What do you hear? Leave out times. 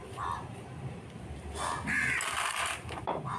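A crow cawing.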